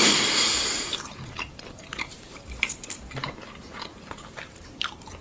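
A breathy rush of noise at the start that fades over about a second and a half, then faint scattered mouth clicks and a sip from a champagne glass.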